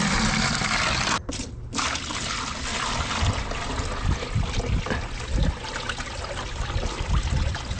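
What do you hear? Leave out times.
Water running steadily into a wet saw's water tank as it is filled for cutting.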